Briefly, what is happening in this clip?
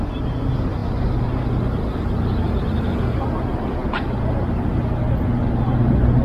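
City street traffic at an intersection: car engines running with a steady low hum, and cars passing.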